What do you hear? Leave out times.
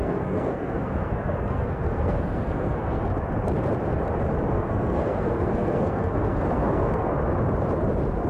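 Boeing C-17A Globemaster III's four Pratt & Whitney F117 turbofan engines running as the jet taxis and turns on the runway.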